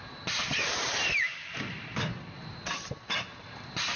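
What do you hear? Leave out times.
PP thermoforming machine cycling.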